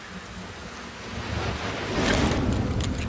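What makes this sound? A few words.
animal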